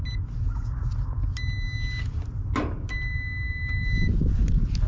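A clamp meter's continuity beeper sounds as its test leads touch the condenser's low-voltage wiring: a brief beep, then a longer one, a sharp click, and a longer steady beep, all on one high pitch. A steady low rumble runs underneath.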